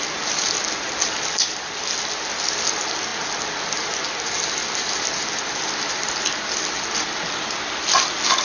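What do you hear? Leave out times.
Close-up eating sounds of a seafood boil: plastic-gloved hands pulling apart sauce-coated shellfish and chewing.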